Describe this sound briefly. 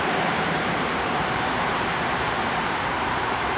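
Running noise inside a Tobu 20070 series subway train car moving through the Hibiya Line tunnel: a steady rumble and rush of wheels on rails, with a faint steady hum.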